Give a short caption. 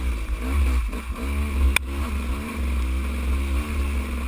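Dirt bike engine running at low trail speed, its revs rising and falling constantly as the rider works the throttle over rocks.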